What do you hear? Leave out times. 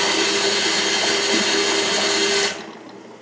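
Five-speed bench drill press running steadily with a boring tool turning in the chuck.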